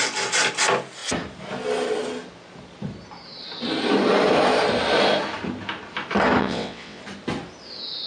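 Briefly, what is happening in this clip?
Woodworking handling sounds: pine boards and a clamp knocking and sliding on a workbench while a jig is assembled.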